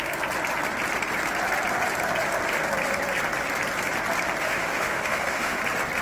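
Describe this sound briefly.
Large stadium crowd applauding, a dense, steady clapping that fills the stands.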